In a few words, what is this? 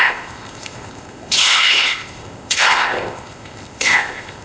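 stirring spatula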